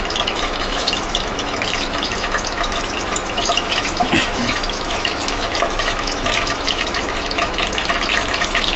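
Whole spices (bay leaves, cinnamon, cardamom and cumin seeds) sizzling gently in hot oil in a pan: a faint, steady crackle.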